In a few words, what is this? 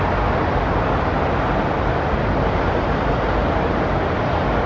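traffic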